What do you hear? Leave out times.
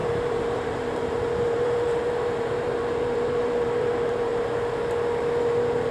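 Class 92 electric locomotive standing with its cooling fans running: a steady blowing drone with a constant mid-pitched whine on top.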